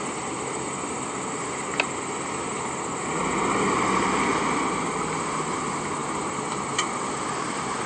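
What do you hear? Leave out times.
Camouflaged 2023 Ford Super Duty pickup truck driving slowly over uneven ground, its engine running steadily, with a few sharp clicks.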